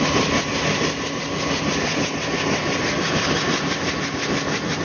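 Bell UH-1 Huey helicopter running on the ground: a steady high turbine whine over the even, rhythmic chop of the rotor blades.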